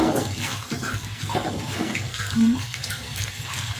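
Shredded cabbage and egg sizzling in a metal wok while a spatula stirs and scrapes through it, with a steady hiss broken by short scraping strokes.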